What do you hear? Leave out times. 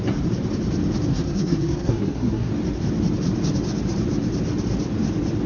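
Mechanical pencil lead scratching faintly on drawing paper in runs of quick, short strokes with brief pauses, as an outline is drawn along the bottom of a drawn eye.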